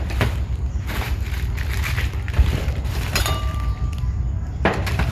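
Plastic packaging crinkling and a few sharp clinks and knocks as plastic-wrapped stainless steel kitchenware is lifted out of a cardboard box and set down on a stainless steel table, over a steady low rumble.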